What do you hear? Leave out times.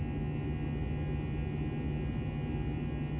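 Airbus A321-200 jet engines and airflow heard inside the cabin over the wing in flight after takeoff: a steady, unchanging drone with a deep hum and a few constant whining tones above it.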